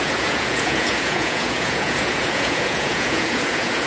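Heavy rain falling steadily on a wet concrete yard: an even, unbroken hiss of drops.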